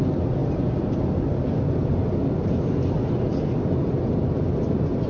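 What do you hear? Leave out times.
Steady low rumble of an airliner's cabin noise, with no change through the stretch.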